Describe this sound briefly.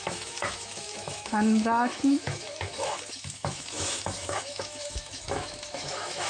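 Pressed garlic sizzling in hot coconut oil in a frying pan, stirred with a wooden spatula that scrapes and taps against the pan throughout.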